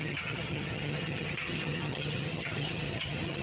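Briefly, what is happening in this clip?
Busy roadside ambience of traffic with car horns, over the scrape and tap of a metal scoop on a flat steel tawa griddle of frying chicken.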